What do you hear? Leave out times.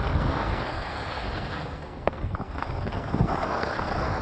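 Wind buffeting the microphone of a camera carried by a skier going downhill, mixed with the hiss of skis sliding over packed snow; the rushing swells and fades.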